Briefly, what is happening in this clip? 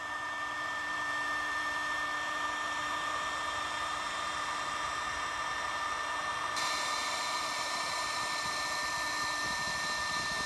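Techno HD-II tabletop CNC router's spindle running at about 18,000 RPM with a steady high whine while a 3/32" two-flute spiral upcut bit mills clear plastic at 60 inches per minute.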